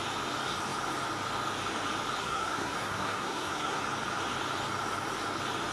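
Metal lathe running steadily with a constant whine, spinning a plastic-pipe lap while a small steam-engine cylinder block is worked onto it by hand to lap the bore.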